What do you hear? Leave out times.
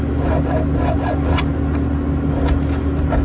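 A small file is worked in a run of short, irregular strokes across the steel fret ends of an Ibanez SR305EDX five-string bass, dressing down fret ends that stick out sharp at the fingerboard edge. A steady low hum runs underneath.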